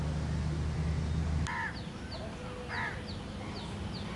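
A crow cawing twice, about a second and a half apart, over small birds chirping in the background. A steady low rumble stops abruptly just before the first caw.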